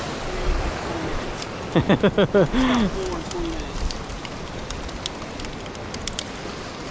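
Surf washing against the rocks of a jetty, a steady rush of water, with a short burst of a voice about one and a half seconds in and a few light clicks later on.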